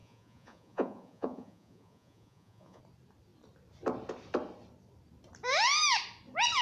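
Indian ringneck parakeet giving a few short clicking chirps, then two loud warbling calls near the end, each rising and falling in pitch.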